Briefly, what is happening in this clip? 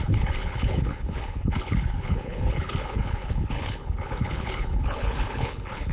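Bicycle rattling and its tyres rolling over a park path, with wind on the microphone: a steady low rumble broken by many irregular clicks and clatters.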